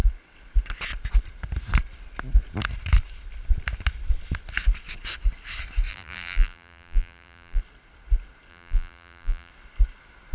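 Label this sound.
footsteps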